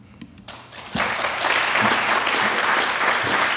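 Audience applauding, beginning about half a second in and building within half a second to steady, full clapping.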